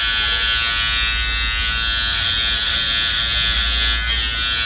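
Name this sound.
hair clipper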